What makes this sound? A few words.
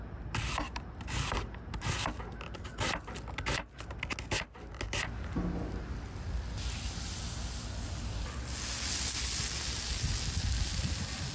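frying onions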